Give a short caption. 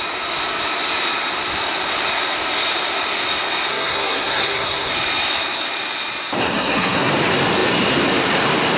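Military jet engines.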